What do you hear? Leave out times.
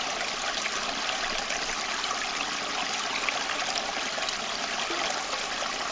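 Water trickling steadily down the ribbed face of a homemade tabletop fountain into its pebble-filled basin.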